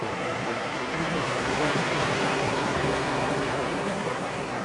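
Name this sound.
ocean waves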